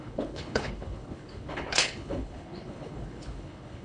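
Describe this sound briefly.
Small parts being handled on a workbench: scattered light clicks and taps with a few brief rustling scrapes.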